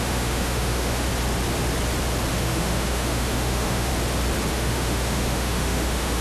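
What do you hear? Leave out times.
Loud, steady static hiss with a low hum beneath it, unchanging throughout, covering any sound from the game.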